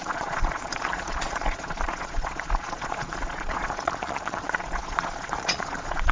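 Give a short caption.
Steel spoon stirring a thick mix of tomato ketchup, Schezwan sauce and mayonnaise in a ceramic bowl: continuous wet squelching made of many small clicks, with an occasional sharper tick of the spoon against the bowl.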